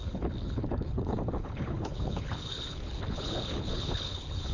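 Wind buffeting the microphone of a camera mounted on a fishing rod, a heavy steady rumble, with irregular clicks and rattles from the spinning reel and rod being worked.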